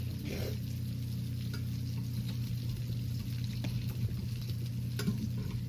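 Potato pancakes sizzling as they fry in hot oil in an aluminium pan, with a steady low hum underneath. A spatula clicks and scrapes against the pan a few times as it slides under the pancakes.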